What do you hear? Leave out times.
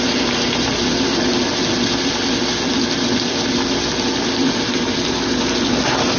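Ground meat with diced peppers and onions sizzling in a stainless-steel Calphalon skillet: a steady frying hiss.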